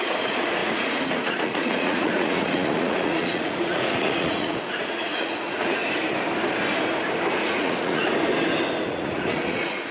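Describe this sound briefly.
Double-stack intermodal freight train's well cars rolling steadily past close by, wheels clicking over rail joints, with faint wheel squeal.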